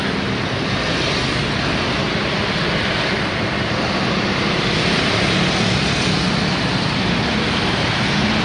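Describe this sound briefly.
Heavy diesel truck tractors hauling tank trailers, engines running steadily as they move off at low speed, with tyre and road noise.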